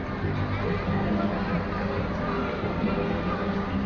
Taipei EXPO Park, Taiwan - Soundwalk
Walking through the bazaar, Various shops voices, Binaural recordings, Zoom H4n+ Soundman OKM II